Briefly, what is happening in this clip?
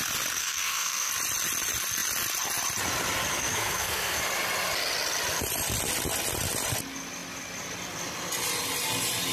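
Angle grinder grinding a weld smooth on a mild-steel round-pipe stair handrail.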